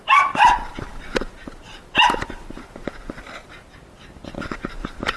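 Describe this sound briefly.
A young pet dog barking in four short barks.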